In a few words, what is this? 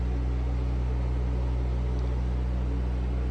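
machine hum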